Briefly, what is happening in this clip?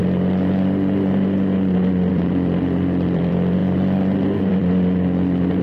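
Onboard sound of a quarter midget's single-cylinder Briggs & Stratton Animal engine running hard at racing speed.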